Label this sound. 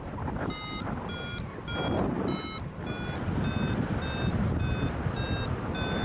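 variometer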